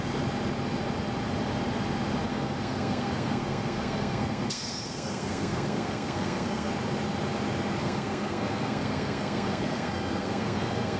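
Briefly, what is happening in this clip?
Fire engine pump running with a steady loud drone, mixed with the rushing of a fire hose spraying water onto a burning pickup truck.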